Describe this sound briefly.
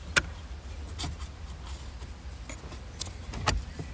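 A handful of sharp plastic clicks and knocks from a car stereo head unit's tilting touchscreen being handled.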